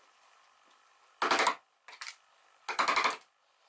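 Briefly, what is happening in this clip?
Irregular wooden knocks and clicks, a few loud ones among many lighter taps, as pine joint pieces are handled and fitted together and a hand chisel cuts and pries out small pieces of waste wood.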